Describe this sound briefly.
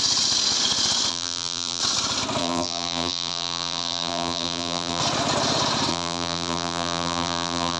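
Homemade engine-driven circular saw running continuously while cutting jowar wood into lengths.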